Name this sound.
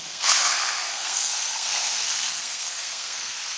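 pouring rice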